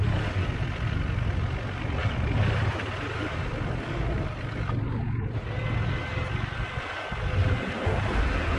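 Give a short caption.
Husqvarna Svartpilen 401's single-cylinder engine on its stock exhaust, running steadily while riding in traffic, with wind and road noise over it.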